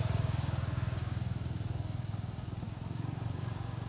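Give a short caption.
A motor vehicle engine runs steadily with a low hum.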